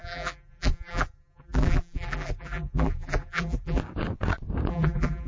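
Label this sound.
syringe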